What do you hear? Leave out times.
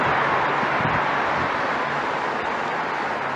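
Outdoor background noise.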